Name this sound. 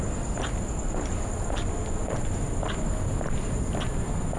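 footsteps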